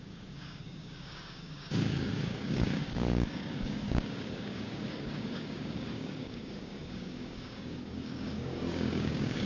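Quarter midget race cars' Honda 160 single-cylinder engines running together, a steady drone that grows louder toward the end as the pack comes around. A few loud sharp bursts between about one and a half and three and a half seconds in.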